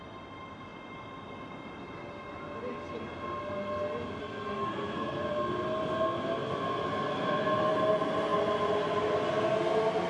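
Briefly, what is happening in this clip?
ScotRail Class 385 electric multiple unit running past on the platform line. Its traction motors whine in several tones, some gliding in pitch, over the rumble and clatter of wheels on the rails.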